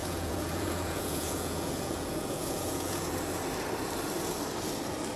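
Steady background noise of a working restaurant kitchen: an even rush like ventilation, with a low hum that stops a little over halfway through.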